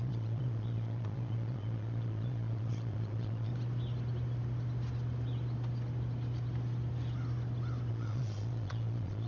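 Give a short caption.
A steady low hum.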